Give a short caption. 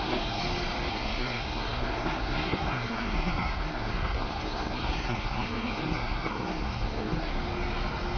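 Large propane fire at a gas tank site, burning with a steady, even rushing noise and no blasts.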